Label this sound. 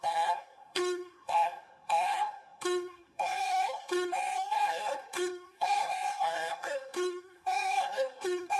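steam whistle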